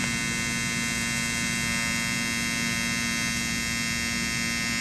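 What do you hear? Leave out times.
AC TIG welding arc from a Titanium TIG 200 melting aluminum plate: a steady electric buzz. The foot pedal is pressed harder to drive more heat and melt the plate down.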